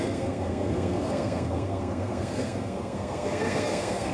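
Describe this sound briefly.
Double-stack intermodal freight train of container well cars rolling past close by: a steady, loud rumble of steel wheels on rail with a regular clacking as the wheel sets cross rail joints.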